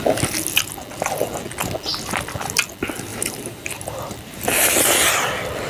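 Close-up eating sounds of fish curry and rice eaten by hand: wet chewing, lip smacks and sharp clicks. About four and a half seconds in, a louder hiss-like noise lasts just under a second.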